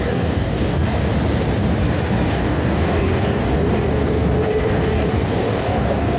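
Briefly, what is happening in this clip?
Escalator running: a steady low rumble of the moving steps and drive.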